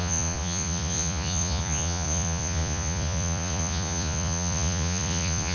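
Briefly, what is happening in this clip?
Steady high-pitched insect drone over a low, constant background rumble.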